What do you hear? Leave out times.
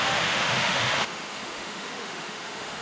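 Water rushing and splashing over a shallow stone weir beside a canal lock, a loud, steady rush of white water.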